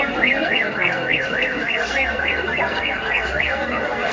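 Car alarm switching from a steady tone to a rapid warbling siren, about three to four rising-and-falling sweeps a second, which fades out near the end, over crowd chatter.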